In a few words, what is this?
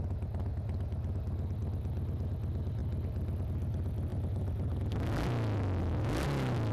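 motorcycle engine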